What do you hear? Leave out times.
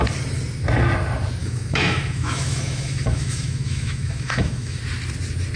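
Caulking gun being pumped to lay beads of construction adhesive on a stair tread.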